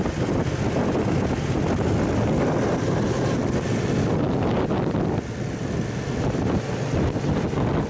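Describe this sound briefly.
Aprilia Caponord 1200 motorcycle's V-twin engine running at low road speed, heard from the bike, its note rising and falling with the throttle, under steady wind rush on the microphone.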